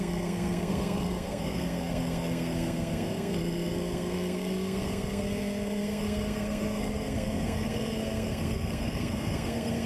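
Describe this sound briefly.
Sport motorcycle engine running hard on a racetrack, heard from a camera on the fairing, its pitch sliding slowly down and back up as the rider works the throttle through the corners, under a constant rush of wind.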